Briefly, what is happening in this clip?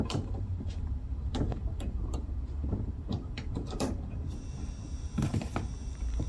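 Computer keyboard and mouse clicks, light and irregular, over a low steady hum.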